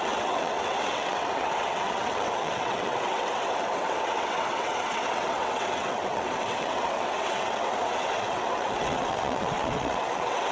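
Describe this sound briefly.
A class 185 electric locomotive hauling a long freight train of wagons loaded with steel wire coils passes close by: the steady, loud running noise of the locomotive and wagon wheels on the rails.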